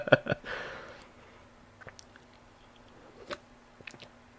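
A man's chuckling laughter ends about half a second in, followed by a breathy exhale. Then come faint clicks and mouth sounds as he sips from a drink can.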